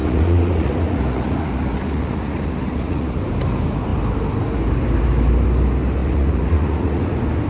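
Steady low rumble of city street traffic, with no clear single vehicle standing out.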